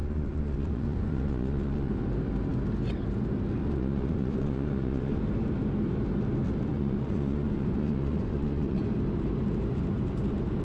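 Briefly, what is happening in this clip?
Airliner cabin noise heard from a window seat through final approach and landing.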